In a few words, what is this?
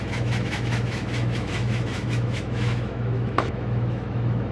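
spatula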